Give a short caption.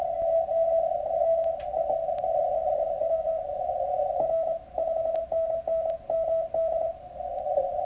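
Morse code (CW) signals from many stations received on an Icom IC-7600 transceiver: a crowd of overlapping keyed beeping tones pitched around 600–700 Hz heard through a 200 Hz filter.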